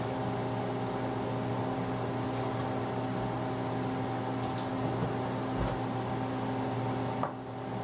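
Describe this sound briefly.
Steady hum of running laboratory equipment, with several constant tones held throughout. A few sharp clicks of small tools being handled at the optical table.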